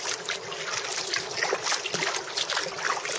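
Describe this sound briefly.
Light rain pattering on an inflatable kayak and the river surface: a dense, irregular run of small ticks and taps.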